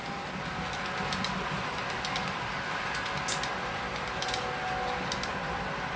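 H0-scale model trains running on the layout: a steady rolling hiss with irregular sharp clicks of the small wheels passing over rail joints and points.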